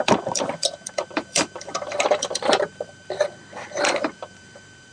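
Plastic clicks and rattles of LEGO Hero Factory figure parts (ball joints, armour and a saw-blade piece) as the figures are handled and posed. The clicks come irregularly and stop about four seconds in.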